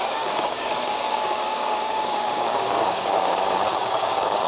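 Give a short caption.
Ryobi 40V HP brushless 20-inch cordless chainsaw cutting through a large log, with a steady high electric-motor whine and chain noise.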